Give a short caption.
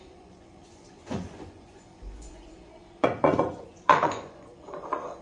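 Containers and bottles knocked and clinked about while someone rummages in a refrigerator for a bottle of sauce: a string of separate knocks and clatters.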